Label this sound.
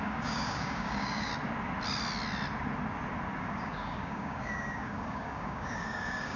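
bird calls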